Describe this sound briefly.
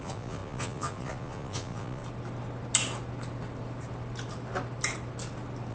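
Close-up crunching and chewing of a hard corn taco shell filled with meat and toppings: irregular sharp crunches.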